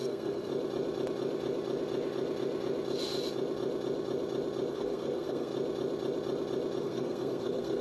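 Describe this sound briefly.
Diesel truck engine sound from an RC truck's sound unit, idling steadily with a fast, even beat.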